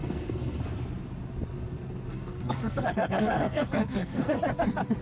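A steady low motor hum, with indistinct voices talking from about three seconds in.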